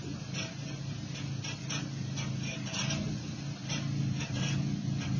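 Microvan engine running steadily at low revs as the van creeps in reverse, with frequent short crackling clicks over the hum.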